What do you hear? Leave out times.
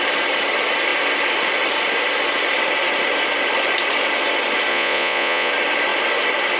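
Cooling fans of running ASIC crypto-mining rigs: a steady, even whoosh of high-speed fans with a few faint steady whining tones in it.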